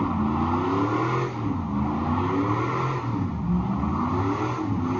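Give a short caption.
Pickup truck doing donuts: its engine revs up and down over and over as the rear tyres squeal steadily on the pavement.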